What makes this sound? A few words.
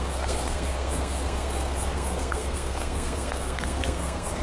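insect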